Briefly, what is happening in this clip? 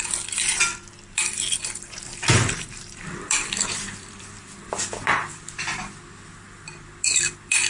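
Metal fork clinking and scraping against a glass mixing bowl while stirring tuna and mayonnaise.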